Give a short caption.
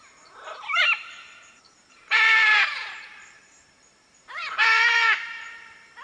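Red macaw (arara-vermelha) giving loud, harsh squawks.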